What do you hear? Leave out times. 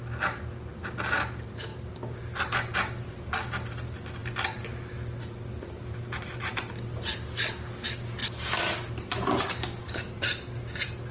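Hand gouges cutting and scraping into a wooden woodcut block: short, irregular scraping strokes and small taps.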